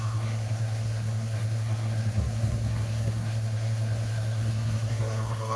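A baby macaque giving short, thin, rising coos: a brief one at the start, a faint one a little later, and a longer one near the end. Under them runs a steady low machine-like hum, the loudest sound throughout.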